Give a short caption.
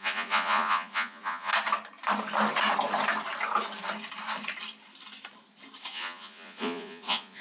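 Metal clinks and scrapes as a new brass ball valve is threaded into a water heater's drain port and tightened with an adjustable wrench.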